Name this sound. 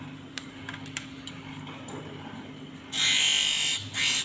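lens edger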